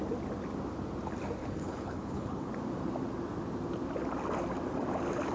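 Small channel catfish splashing at the surface in shallow water as it is reeled toward shore, over a steady rush of wind and moving river water.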